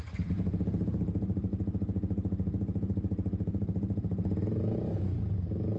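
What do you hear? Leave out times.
Yamaha XSR155's single-cylinder engine through an SC Project aftermarket exhaust fitted with a strainer-type dB killer.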